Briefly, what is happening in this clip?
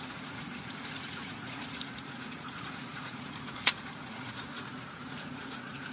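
OO-gauge model freight train running on the layout's track: a steady motor hum and wheel rumble that grows louder as the wagons pass close, with three sharp clicks.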